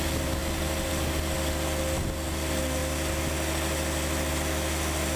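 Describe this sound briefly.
Amphibex 400 amphibious dredger's diesel engine running steadily at constant speed while dredging, a low, even hum with unchanging pitch.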